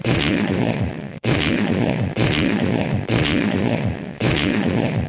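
Gunshots fired in a steady series, about one a second, each ringing out with a long echoing decay before the next.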